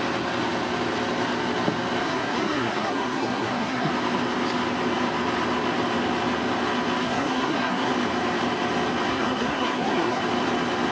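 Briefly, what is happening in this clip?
A steady mechanical hum and whir, like running ventilation machinery, with several held tones. It is broken only by a few faint clicks.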